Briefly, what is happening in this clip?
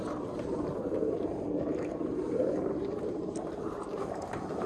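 Car-wash foam brush scrubbing soapy car body panels and glass: a steady swishing and hissing of bristles and foam, swelling and easing as it moves.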